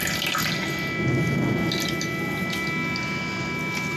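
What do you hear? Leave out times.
Thin fruit juice trickling and dripping into a bowl as blended pulp is wrung out by hand through a thin cloth, with scattered soft wet crackles from the cloth.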